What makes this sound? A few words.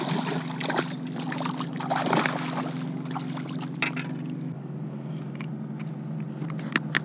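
water splashing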